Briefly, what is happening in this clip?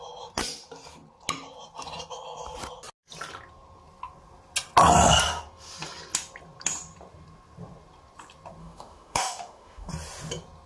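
A Red Bull can being handled and drunk from close to the microphone: scattered clicks and knocks.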